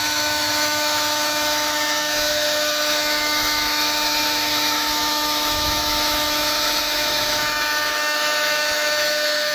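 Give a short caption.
CNC router spindle running at a steady whine while its carving bit cuts a relief pattern into wood, with a constant hiss from the cutting.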